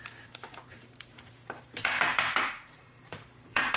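Plastic trading-card sleeve and holder being handled as a card is sleeved up: scattered light clicks, then a quick run of several sharp clicks and taps about two seconds in.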